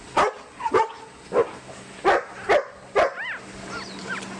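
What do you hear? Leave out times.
Newborn dachshund puppies, three days old, squeaking and whimpering. A few short sharp sounds and a stretch of rushing noise come first.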